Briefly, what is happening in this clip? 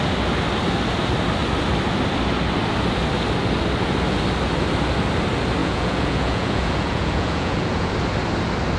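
Steady, even rushing noise of outdoor ambience, in the manner of wind and water, with no distinct events.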